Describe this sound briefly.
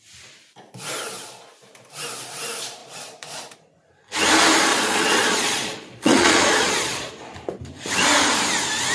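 Total cordless drill-driver driving screws through a drawer lock's metal mounting plate into the wooden drawer front.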